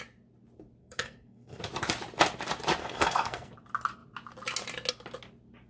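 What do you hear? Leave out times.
Bursts of clinking and clattering of dishes and containers, among them strawberries tumbling into a glass jar, with quiet gaps between the bursts. A faint steady hum runs underneath.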